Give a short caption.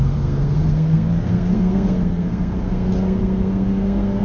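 Race car engine under load.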